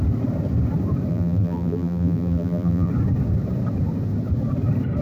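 Bajaj motorcycle running at road speed among a group of motorcycles, heard from the rider's seat as a steady low rumble.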